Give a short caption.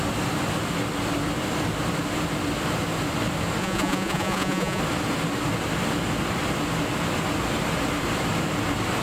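Cabin sound of a Boeing 777-200ER taxiing, its Rolls-Royce Trent 892 engines running at low thrust: a steady hum over a low rumble.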